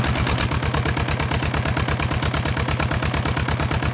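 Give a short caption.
Old 25 hp 'Peter' diesel engine running steadily with an even firing beat.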